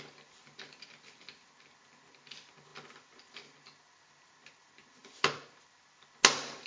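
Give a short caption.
3D-printed plastic parts of a planetary gear set handled and pressed together as the carrier is pushed on over its connecting pins: light scattered plastic clicks and rattles, with five sharp, louder clicks spread through it.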